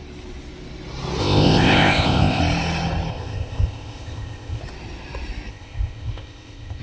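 A car driving past close by, swelling to its loudest about one and a half seconds in and fading away over the next second or so, with low street-traffic hum underneath.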